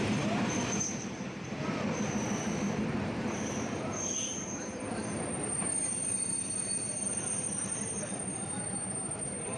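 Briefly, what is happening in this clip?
A diesel-hauled passenger train rolls slowly into a platform at close range: a loud steady rumble of the locomotive and coaches, wheel clatter, and repeated short high wheel and brake squeals.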